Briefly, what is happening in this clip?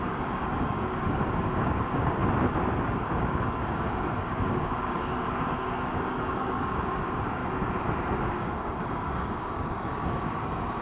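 Triumph Tiger 800 XRt motorcycle on the move: its three-cylinder engine running at a steady town-riding pace under a constant rush of wind on a helmet-mounted camera.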